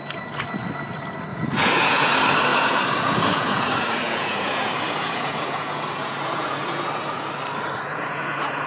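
A radio-controlled speedboat sets off suddenly about two seconds in. Its motor and the rush of water against the hull are loud at first, then fade as it speeds away across the water.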